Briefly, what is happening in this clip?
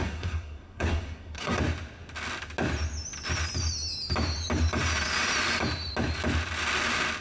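Aerial fireworks bursting overhead.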